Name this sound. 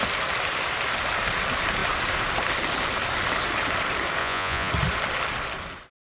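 wok cooking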